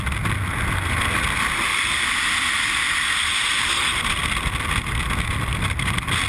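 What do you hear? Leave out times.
Freefall wind rushing over a skydiver's helmet camera microphone, a loud steady roar.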